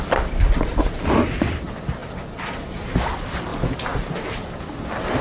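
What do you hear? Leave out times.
Handling noise close to the microphone: irregular rustling and clicks from a sheet of paper and an object shifted in the hand.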